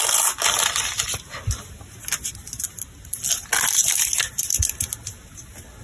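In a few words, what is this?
paper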